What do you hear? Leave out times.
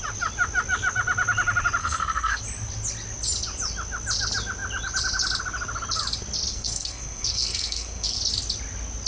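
Wild birds calling.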